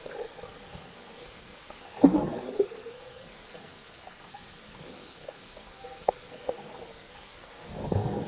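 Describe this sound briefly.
Pool water heard underwater: muffled gurgling and sloshing surges of water.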